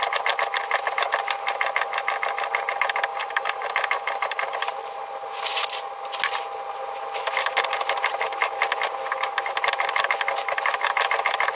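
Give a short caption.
Homemade shaping cutter on a lathe planing the teeth of a small gear, heard sped up as a rapid, faint run of fine ticks and scraping with a steady faint hum.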